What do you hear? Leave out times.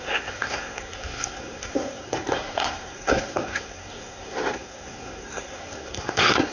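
Soft, irregular rustling and crinkling of plastic binder sleeves and photocards being handled and slid in and out of the pockets, with scattered small clicks and taps.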